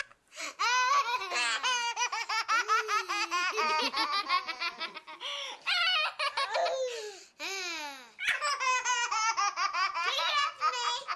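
A baby belly-laughing and giggling in long runs of quick, high-pitched laughs, joined by a young child's laughter, with a few short pauses for breath.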